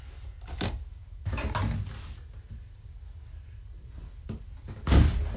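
A few knocks and scrapes of things being handled or moved, the loudest about five seconds in, over a low steady hum.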